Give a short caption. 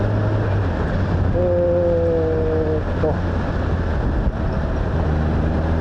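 Motorcycle engine running on the road under a rush of wind noise.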